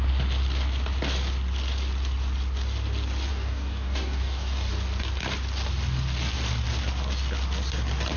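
Light rustling and crackling with a few sharp clicks, like something being handled, over a steady low hum.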